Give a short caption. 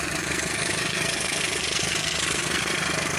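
Diesel locomotive hauling a passenger train, its engine running with a steady low drone as the train pulls away.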